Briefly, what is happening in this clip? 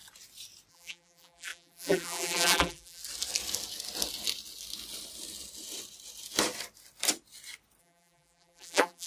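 Masking tape being peeled off a car's door moulding: a string of short tearing rips.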